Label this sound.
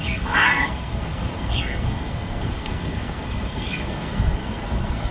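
animal calls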